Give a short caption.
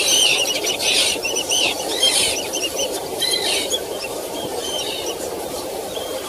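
Terns calling.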